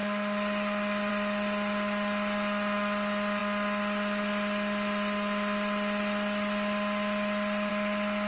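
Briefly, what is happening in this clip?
Small electric motor spinning a disc fan inside a homemade plastic tube, running with a steady whine.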